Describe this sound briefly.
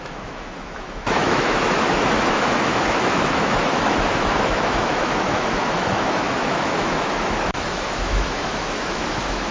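Waterfall and creek water rushing in a steady hiss.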